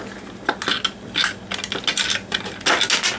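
Irregular sharp plastic clicks and knocks as the loosened clamshell housing of a Black & Decker Firestorm cordless drill is worked apart by hand, with a quick run of clicks about three seconds in.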